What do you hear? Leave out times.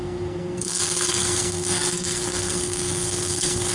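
Wire-feed MIG welding of a steel saw blade onto a shovel: the arc crackles and hisses in several bursts.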